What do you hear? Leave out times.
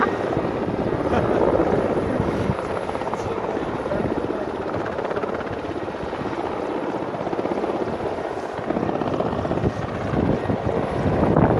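Large transport helicopter running with its rotor turning, a continuous rotor and engine noise that swells and fades.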